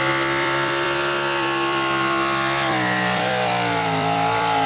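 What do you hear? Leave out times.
Chevrolet Super Stock two-wheel-drive pulling truck's engine running at high revs under full load through open exhaust stacks while dragging the sled.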